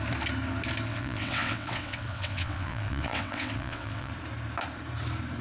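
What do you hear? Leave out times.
Metal spoon scraping and tapping against bowls while dry Maggi bhel of noodles and puffed rice is scooped and served, giving irregular clicks.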